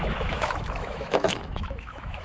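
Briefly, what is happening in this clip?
Water splashing and washing along the bow of a kayak as it moves through calm water, close up, with many irregular short splashes and drips.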